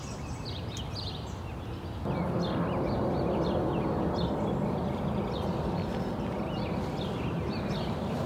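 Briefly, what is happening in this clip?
Outdoor ambience: birds chirping repeatedly over a steady background hiss.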